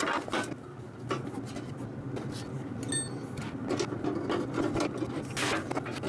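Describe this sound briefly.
Metal shroud being set onto a portable air compressor and its bolts turned with a ratchet wrench.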